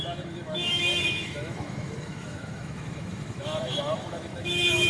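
Road traffic running steadily, with vehicle horns honking three times: about half a second in, about three and a half seconds in and about four and a half seconds in.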